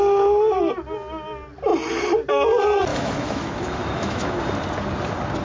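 A woman sobbing and wailing in long, drawn-out cries that break off about two and a half seconds in, giving way to a steady outdoor background hiss and rumble.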